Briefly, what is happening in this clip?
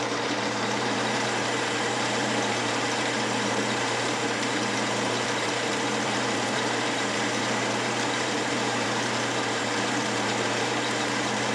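Clausing metalworking lathe running steadily with an insert boring bar taking the last boring pass through an aluminum ring: a steady motor and spindle hum with a hiss of cutting over it.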